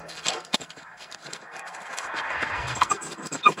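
Split firewood knocking and clattering as it is handled: a quick, irregular run of sharp wooden knocks, with a hiss swelling up around the middle.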